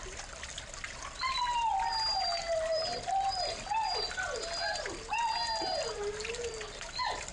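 Dogs yelping and howling: a run of high cries that each fall in pitch, some drawn out, over the steady trickle and splash of a small pond fountain.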